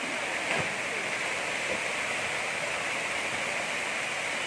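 A steady rush of water, an even hiss that neither rises nor falls.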